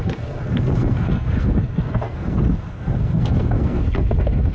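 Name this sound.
boat engine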